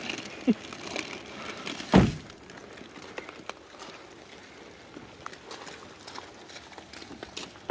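Two dull thumps, one about two seconds in and one near the end, with a few small knocks over faint background noise.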